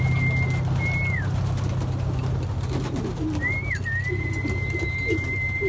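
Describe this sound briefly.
Racing pigeons cooing in a loft, many low coos overlapping throughout.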